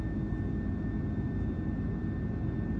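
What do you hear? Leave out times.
Steady jet engine and airflow noise inside an airliner cabin: a constant low rush with a faint steady hum and a faint high whine.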